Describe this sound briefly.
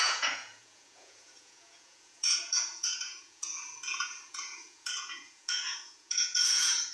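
Two loud knocks of kitchenware.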